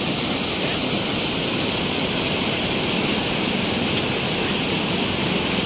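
Brown floodwater pouring over a concrete weir on a river in flood: a steady, loud rush of falling water.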